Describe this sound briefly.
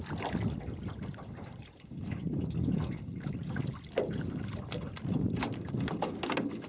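Wind rumbling on the microphone over water lapping at an aluminum jon boat, with scattered sharp knocks and clicks as a trotline is pulled in and catfish are handled in the boat.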